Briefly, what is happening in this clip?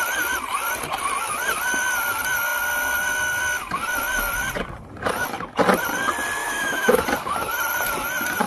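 Electric RC car motor and gearing whining as the throttle is worked, the pitch rising and falling over and over. It stops briefly a few times and ends in a falling whine as the car slows.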